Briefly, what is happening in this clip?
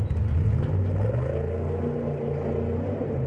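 Trophy Truck race truck's engine revving hard over rocky ground, its pitch climbing and falling several times as the throttle comes on and off, with scattered knocks.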